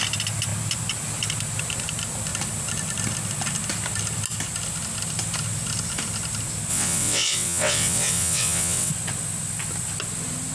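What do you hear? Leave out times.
Scattered sharp clicks and knocks from a caulking gun being worked and metal post caps handled and set onto wooden posts, over a steady low hum.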